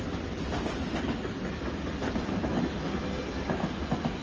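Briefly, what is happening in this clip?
Long freight train of tank containers and box containers passing, a steady rumble of wagons with repeated clacks of wheels over the rails.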